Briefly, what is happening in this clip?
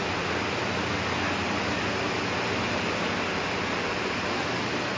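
Steady loud industrial noise of a poultry processing plant: an even hiss with a low machine hum beneath it, from the plant's machinery and ventilation.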